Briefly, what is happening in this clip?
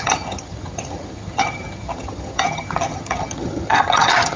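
Steel bolts and washers clinking, tapping and scraping against a steel engine-stand mounting bracket as they are picked up and threaded in by hand. The sound is scattered irregular metal clinks, some with a short ring.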